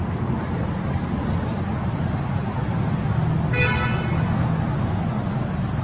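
Steady outdoor background rumble throughout, with a single short pitched toot about four seconds in.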